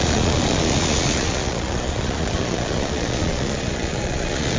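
Rough surf breaking and washing over coastal rocks, a steady rush of whitewater that is loudest in the first second or so.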